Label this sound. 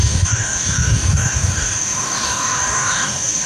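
junglefowl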